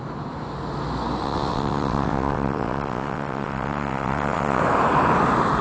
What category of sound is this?
Soundscapes > Urban